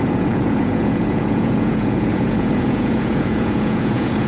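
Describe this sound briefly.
Yak-52's nine-cylinder Vedeneyev M-14P radial engine and propeller running loud and steady.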